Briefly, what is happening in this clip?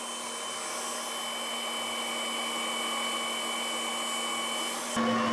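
Magnetic-base drill's electric motor running with a steady whine as a long twist drill bores a stay hole through the steel firebox plate of a traction engine boiler.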